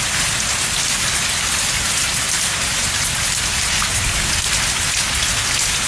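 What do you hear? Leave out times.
Steady rain falling: a dense hiss full of fine drop taps, with a low rumble underneath.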